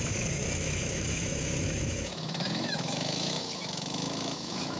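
Autorickshaw engine running steadily as the three-wheeler drives along, heard from inside the passenger cabin. About two seconds in, the deepest part of the rumble drops away suddenly and a lighter hum carries on.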